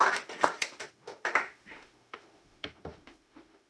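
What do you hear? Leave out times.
Small audience applauding in a small room.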